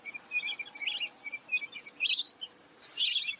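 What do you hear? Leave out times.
Lesser whistling ducks calling: high, chattering whistles in a dense continuous chorus.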